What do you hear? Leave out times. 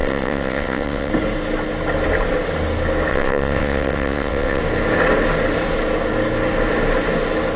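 Inflatable boat's outboard motor running steadily while under way, over the wash of choppy water along the hull.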